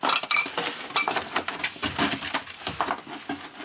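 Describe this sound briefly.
Rummaging through cardboard boxes and paper mailing envelopes: irregular rustling and crinkling of paper and cardboard, with scattered knocks and light clinks as the packages are shifted and set down.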